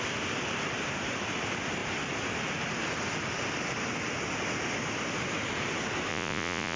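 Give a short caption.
Muddy floodwater rushing and churning in a swollen river, a steady loud roar of water.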